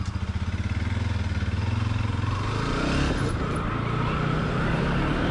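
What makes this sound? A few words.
motorcycle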